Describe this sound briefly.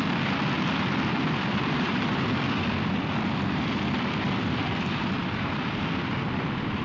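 Saturn V launch vehicle's five F-1 first-stage engines running at full thrust during liftoff and climb-out: a loud, continuous low rumble.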